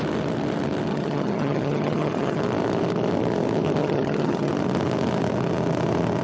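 Rocket engines at full thrust during liftoff: a loud, steady rumbling noise that starts abruptly at the very beginning and holds evenly.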